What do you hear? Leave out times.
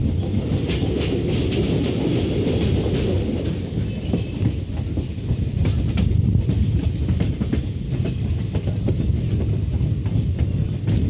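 Express passenger train running on the rails, heard from aboard: a steady heavy rumble with the wheels clicking over rail joints, and a thin high squeal now and then.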